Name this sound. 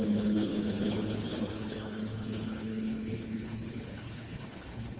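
train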